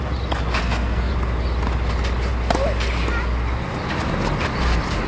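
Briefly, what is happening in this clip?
Tennis rally on a clay court.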